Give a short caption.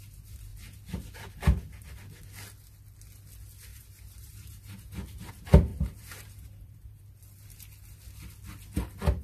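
Chef's knife slicing through gimbap rolls wrapped in dried seaweed, the nori tearing softly under the blade, with sharp taps at irregular intervals as the blade meets the plastic cutting board.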